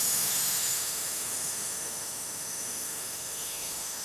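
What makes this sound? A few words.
RC helicopter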